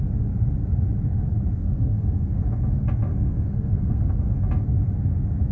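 Steady low rumble of a container ship under way, the engine and hull vibration heard from on deck. Two faint ticks come a little past the middle.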